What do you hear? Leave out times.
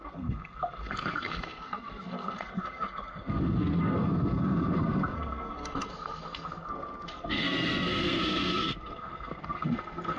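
Scuba breathing through a regulator underwater: a hiss on each inhale.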